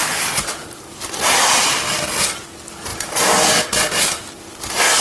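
Dry paper towel rubbed across the ridged grill plate of a George Foreman indoor/outdoor grill, wiping off cooked-on grease and bits in four strokes with short pauses between, plus a few light clicks midway.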